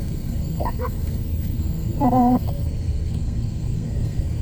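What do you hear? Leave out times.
Domestic chickens clucking as they forage.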